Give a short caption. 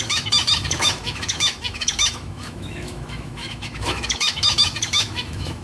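Flock of zebra finches calling, with many short chirps overlapping throughout.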